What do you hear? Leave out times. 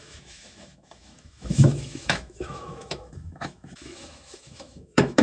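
Hard plastic parts of a washing machine's replacement drain pump knocking, clicking and rubbing against the tub's outlet and mounting as the pump is pushed and worked into place by hand. The thunks and scrapes come irregularly, in clusters.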